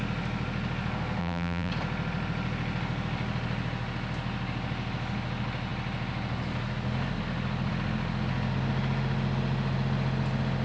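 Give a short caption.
RK 37 compact tractor's diesel engine running steadily under load while the tractor is stuck.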